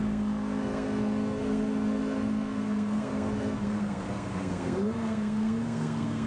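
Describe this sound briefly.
Toyota MR2 race car's engine heard from inside the cabin, working hard on track.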